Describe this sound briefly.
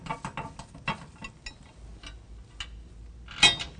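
Light metallic clicks and taps of a metal mounting bracket and button-head screws being handled and threaded in finger-tight against the underside of a truck frame.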